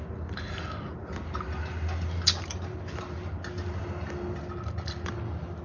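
Low steady hum with a few faint clicks and rustles from the phone being handled close to the microphone.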